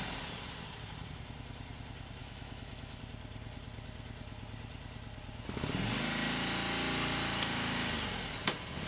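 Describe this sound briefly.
Motorcycle engine started, idling with three quick blips of the throttle.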